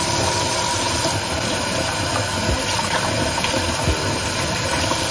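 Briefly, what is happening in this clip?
Running water.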